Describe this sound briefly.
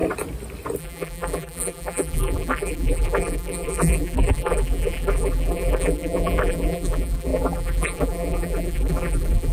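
A person chewing and biting a McDonald's McGangBang burger.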